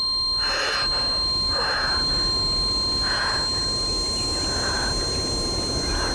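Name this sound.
crying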